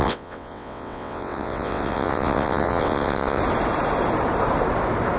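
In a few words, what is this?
wind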